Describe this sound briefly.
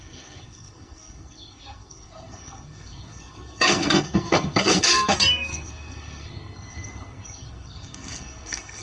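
Thin steel sheet clattering as it is handled and bent on the bench.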